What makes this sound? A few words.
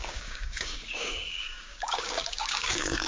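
water splashing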